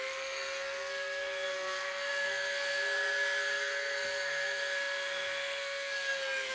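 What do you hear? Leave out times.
Hardwired Dremel-type rotary tool, with no speed control, grinding through a metal motor shaft with a small grinding wheel.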